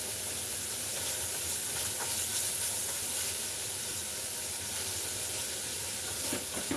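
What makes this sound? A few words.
frying food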